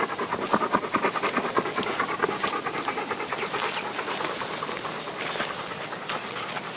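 A large dog, a Leonberger, panting fast and evenly, the breaths fading as it walks away into the brush.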